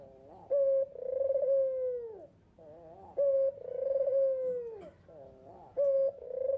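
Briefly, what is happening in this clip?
White red-eyed Barbary dove (puter putih) cooing steadily.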